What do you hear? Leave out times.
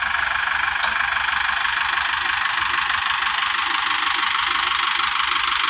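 Tractor's diesel engine running steadily.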